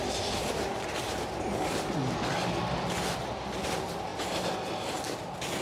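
Footsteps crunching through snow at a walking pace, about two a second, over a steady rushing noise.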